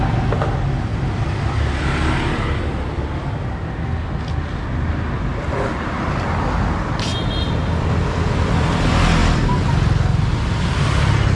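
Street traffic: motor vehicles passing over a steady low rumble, swelling and fading every few seconds, with a short high-pitched beep about halfway through.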